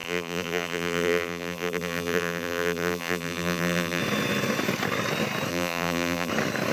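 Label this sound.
hand mixer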